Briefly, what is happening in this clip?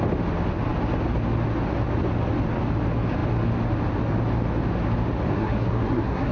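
A small passenger ferry's engines running steadily at cruising speed, a constant low drone, over the rushing of its propeller wake and the wind across the deck.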